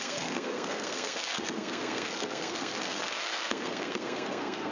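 Aerial fireworks going off in quick succession: a dense, continuous crackling packed with many sharp bangs and pops.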